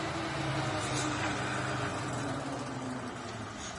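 Fire engine's engine running with a steady low hum, easing off slightly near the end. It comes in after a split-second cut to silence at the very start.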